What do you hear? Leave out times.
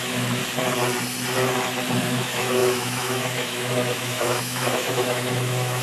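Pressure washer running: a steady machine hum under the hiss of the water jet striking a bare car body panel, blasting off paint softened in an alkaline stripping bath.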